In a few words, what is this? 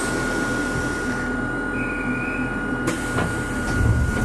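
electric railcar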